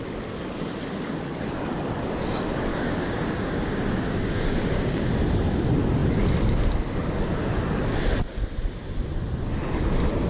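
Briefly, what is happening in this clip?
Surf breaking and washing up a sandy beach, a steady rush that swells and eases, with wind buffeting the microphone.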